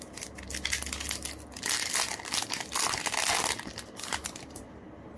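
Foil wrapper of a Yu-Gi-Oh! booster pack crinkling and tearing as the pack is opened, a dense crackle loudest in the middle that stops about four and a half seconds in.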